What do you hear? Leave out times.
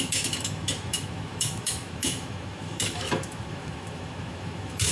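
K'nex plastic rods and connectors on a spinning ceiling fan clattering.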